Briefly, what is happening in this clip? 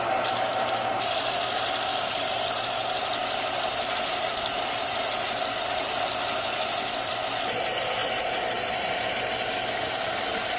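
Central Machinery benchtop belt sander running steadily, a motor hum under the hiss of the moving abrasive belt.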